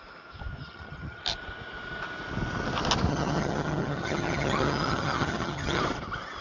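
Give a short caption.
Traxxas Summit RC monster truck's Neu 1717 1580 Kv brushless electric motor whining as it is driven hard, its pitch rising and falling with the throttle, over a loud rough rushing noise.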